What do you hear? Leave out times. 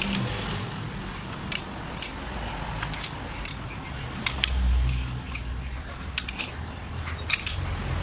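Small steel parts and hand tools clinking and tapping on a metal workbench, in irregular sharp clicks, during hand reassembly of a diesel injection pump.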